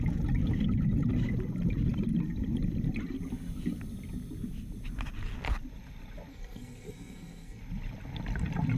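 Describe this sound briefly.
A scuba diver's regulator breathing, heard underwater.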